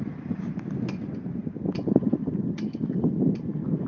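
Footsteps at a walking pace, a sharp step about every three quarters of a second, over a low rumble of wind on the microphone.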